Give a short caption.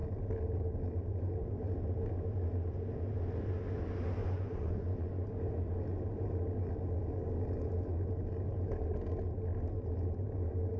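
Steady low rumble of wind and road noise on a bicycle-mounted action camera while riding.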